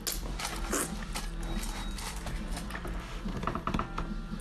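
Close-miked eating sounds from a mouthful of jajangmyeon (black bean noodles): wet slurps as the noodles go in, then chewing with a few sharp lip smacks about three and a half seconds in.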